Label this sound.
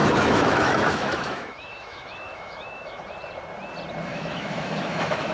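train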